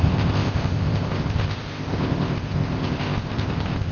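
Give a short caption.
Airbus A340 flight deck during the takeoff roll at takeoff thrust: a loud, steady low rumble of engines, rushing air and wheels on the runway, with light knocks and rattles through it.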